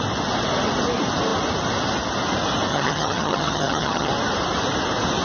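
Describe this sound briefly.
Swollen river in flash flood, its churning brown floodwater rushing with a steady, dense noise that does not let up.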